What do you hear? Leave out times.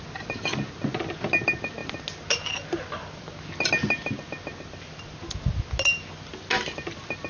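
Kitchenware being handled: irregular clinks and knocks of utensils against dishes and glass, several leaving a short, high ringing tone, with a few heavier knocks.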